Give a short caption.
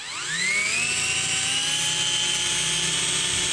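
Electric drill with a 1/4-inch twist bit boring through a plastic spring clamp.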